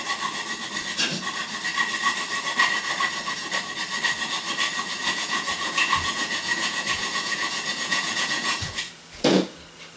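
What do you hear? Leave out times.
Hand file rasping in quick back-and-forth strokes along the edge of a laser-cut stainless steel plate, with a faint steady ring underneath. The edge is being filed down so that a linear rail will fit without forcing.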